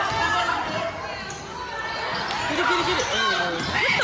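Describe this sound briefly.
Basketball bouncing on a hardwood gym floor during play.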